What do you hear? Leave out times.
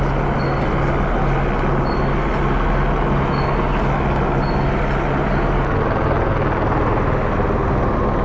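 Police helicopter hovering overhead: a steady drone of rotor and turbine engine.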